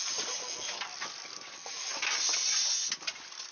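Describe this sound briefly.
Fishing reels being cranked, their gears and drags giving an irregular ratcheting, clicking rasp.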